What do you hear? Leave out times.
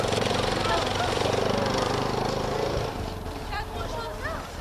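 A motor engine running steadily with a low hum and a fast pulse.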